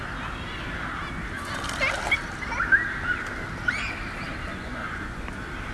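A flock of geese honking steadily, with a cluster of louder, sharper calls about two to four seconds in.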